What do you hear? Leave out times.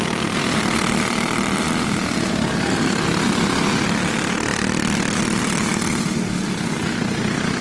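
Racing kart engines buzzing at speed as two karts run close together, the pitch sweeping up and down as they pass by and change speed through the corners.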